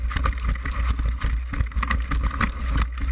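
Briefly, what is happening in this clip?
Mountain bike rattling and knocking over a rocky trail on a fast descent, with wind buffeting the handlebar-mounted camera's microphone as a deep, constant rumble.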